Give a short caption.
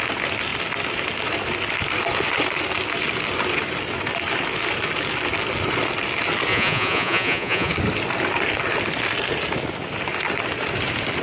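Bicycle tyres rolling over a dirt and gravel trail: a steady crackling hiss with scattered sharp ticks from small stones.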